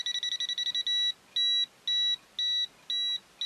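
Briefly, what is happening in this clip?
FNIRSI TP10 non-contact voltage tester beeping at a high pitch, signalling live voltage on the mains cable it is held against.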